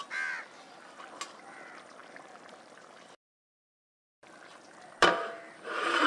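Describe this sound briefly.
Curry simmering and bubbling in a steel pot over a wood fire.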